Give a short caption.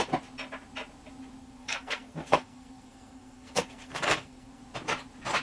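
Hand tools being handled, with irregular clicks, clinks and knocks, over a steady low electrical hum.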